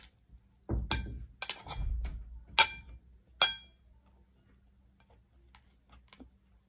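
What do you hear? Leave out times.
Eating utensils clinking on dishware.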